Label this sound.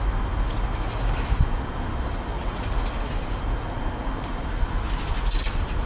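garden tool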